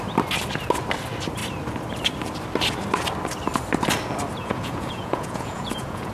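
Tennis balls being struck with rackets and bouncing on a hard court: about ten sharp, irregularly spaced pocks, some with a brief ringing tone, over steady outdoor background noise.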